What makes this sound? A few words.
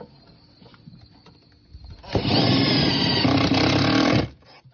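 cordless driver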